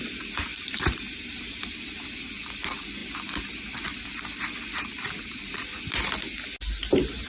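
Pencil tracing over the lines of a paper printout taped onto a painted board: short scratches and taps of the lead on paper, irregular and spread through the whole stretch, over a faint hiss.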